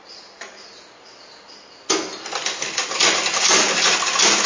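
A sewing machine stitching cotton fabric, starting suddenly about halfway in as a fast, steady run of rapid ticking. Before that, only a few faint ticks.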